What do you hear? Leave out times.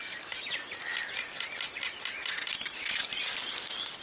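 Knife chopping on a wooden cutting board in irregular sharp taps.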